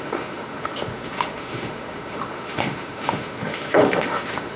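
A Siberian husky licking and chewing cupcake and icing off a wooden table top: scattered small mouth clicks, with one sharper knock about four seconds in.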